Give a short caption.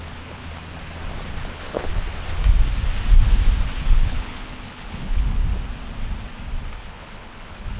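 Wind buffeting an outdoor microphone.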